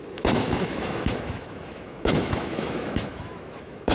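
Aerial fireworks going off in a steady sequence: three loud bangs about two seconds apart, each trailing off briefly and each followed by a softer, sharper report a little under a second later.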